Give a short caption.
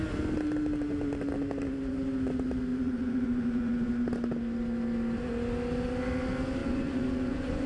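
Motorcycle engine running at a steady cruise, its note rising and falling gently with the throttle, with other motorcycles' engines heard alongside and wind rushing over the microphone.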